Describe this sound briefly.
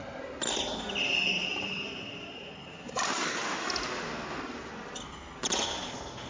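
Badminton racket smashing shuttlecocks.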